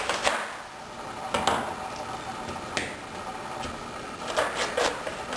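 Kitchen knife cutting through a raw head of cabbage on a cutting board: several sharp, crisp crunches and taps of the blade at uneven intervals, with a quick cluster near the end.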